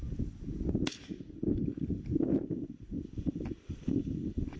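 Footsteps pushing through leafy soybean plants, an uneven rustling and thudding that goes on throughout, with one sharp click about half a second in.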